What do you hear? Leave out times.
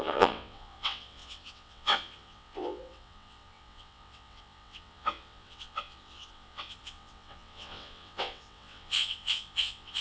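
Sharp clicks of LED flashlight push-button switches being pressed as the lights are switched on and off and handled.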